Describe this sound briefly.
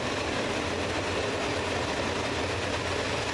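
Heavy freight train of hopper wagons rolling past, pulled by electric locomotives, with a steady rumble of wheels on rail.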